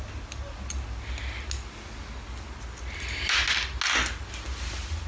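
Small hard metal and plastic jig parts handled and set down on a counter: a few light clicks, then two short clattering knocks about three and a half and four seconds in, over a steady low hum.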